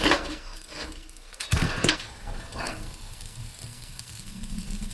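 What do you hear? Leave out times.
Metal scraping and clanking as hot coals are shovelled out of a barrel wood stove and dropped into a galvanised metal bucket, in irregular bursts with a few short pauses.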